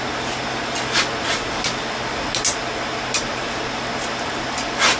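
A few faint, scattered clicks and light taps of metal parts as an Underwood typewriter's mechanism is handled, two of them close together near the middle, over a steady low hum.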